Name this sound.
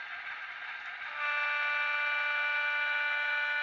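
model train horn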